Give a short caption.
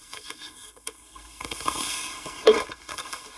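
Plastic Volkswagen Golf Mk2 tail light being handled and turned over: rubbing and scraping of the housing.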